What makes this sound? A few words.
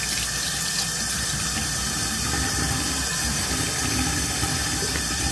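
water tap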